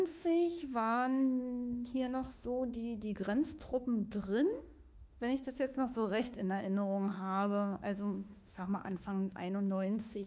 ziemendorf - im pferdeparadies
Produktion: Deutschlandradio Kultur/Norddeutscher Rundfunk 2009
Ziemendorf, Germany